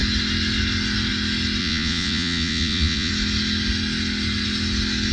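A small engine runs steadily with an even hum, under a fluttering low rumble of wind on the microphone.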